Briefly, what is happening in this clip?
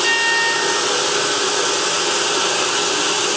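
Table-mounted router running steadily as its dovetail bit cuts slots in a board clamped to the jig's carriage.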